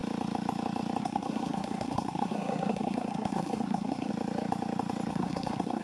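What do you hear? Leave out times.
Two-stroke chainsaw ripping a mahogany log lengthwise under full throttle.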